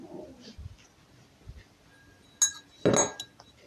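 Dishes or glassware clinking: a sharp ringing clink past the middle, then a louder clatter just after.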